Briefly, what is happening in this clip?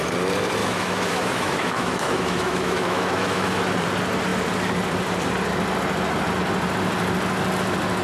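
A car engine running steadily at idle.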